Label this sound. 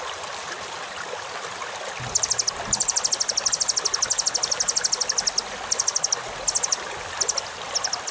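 nuthatch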